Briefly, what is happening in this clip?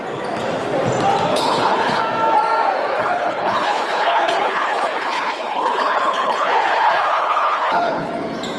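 Live basketball game sound in an indoor arena: the ball bouncing on the court, short sneaker squeaks, and voices of players and spectators echoing in the hall.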